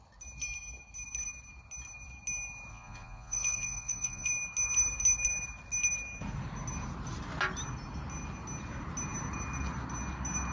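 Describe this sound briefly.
Bells on a grazing goat herd ringing and tinkling irregularly as the goats move and feed, several clear tones over one another.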